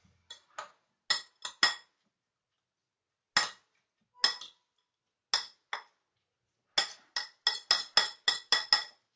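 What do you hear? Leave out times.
Utensil clinking against a ceramic bowl while beating an egg, grated carrot and spring onion filling. The clinks come in irregular clusters of quick strikes.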